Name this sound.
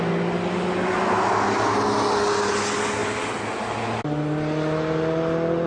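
passing vehicles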